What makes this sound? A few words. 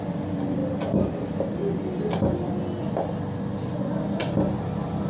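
rolling pin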